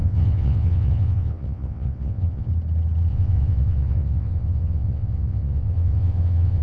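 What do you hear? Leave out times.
The Allard's Ford engine, on twin Stromberg carburettors, running under load as the car is driven, with its fuel pressure freshly set at the regulator.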